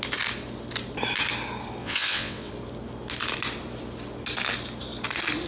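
Bottle-top pepper grinder being twisted by hand, cracking black peppercorns in a series of short crunching rasps, about one a second.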